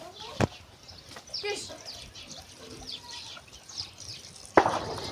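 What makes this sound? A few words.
water splash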